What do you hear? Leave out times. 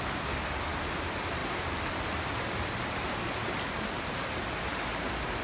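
Steady rush of a fast-flowing stream and waterfall.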